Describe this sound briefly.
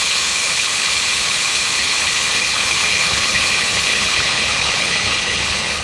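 Steam locomotive 3801, a C38-class Pacific, hissing loudly and steadily as steam escapes low at its front end while it passes.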